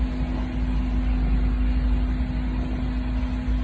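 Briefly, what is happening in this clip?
Semi-truck's engine idling, heard inside the cab: a steady low rumble with a constant hum.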